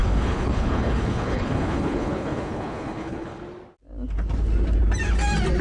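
Street ambience with a steady wash of distant traffic noise, fading out about three and a half seconds in. A moment of silence follows, then a quieter background with a few faint high squeaks near the end.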